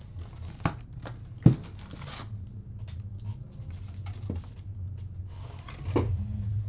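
Wrapped baseball card packs handled and set down in stacks on a table: a few soft knocks and crinkles, the sharpest about one and a half seconds in, over a steady low hum.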